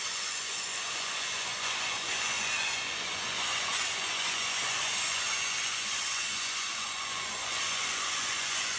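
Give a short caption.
Boxcars of a freight train rolling past at close range: a loud, steady hiss of steel wheels on rail. A loaded coal train on the next track runs alongside.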